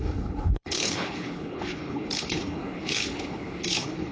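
Socket ratchet wrench clicking in short bursts on its back-strokes while turning the forcing screw of a puller on a Ford Model T transmission drum. There are about five bursts, with a short heavy thump just under a second in.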